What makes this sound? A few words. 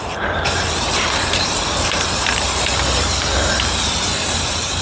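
spray can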